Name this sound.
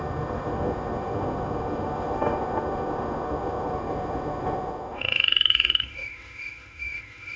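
frog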